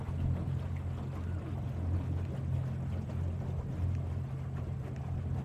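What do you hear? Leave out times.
Electric boat under way: a steady low motor hum with water swishing along the hull.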